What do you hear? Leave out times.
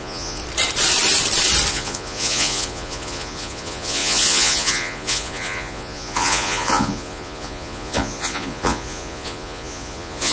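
A plastic bag crinkling and rustling as it is peeled off frozen liver, in several separate bursts. Later come a few short clicks and knocks of steel kitchenware.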